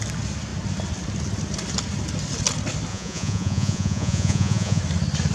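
A vehicle engine running steadily, a low pulsing rumble that grows a little louder about three and a half seconds in, with a few sharp clicks on top.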